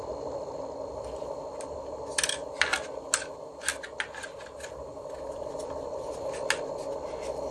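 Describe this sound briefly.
Hands handling a DJI Osmo Pocket 3 handheld camera and its small plastic accessories on a desk: scattered sharp clicks, taps and scrapes in little clusters.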